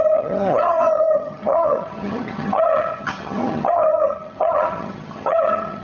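A dog whining and yelping over and over, about one cry a second. Each cry rises sharply and then holds a high, steady pitch for a moment.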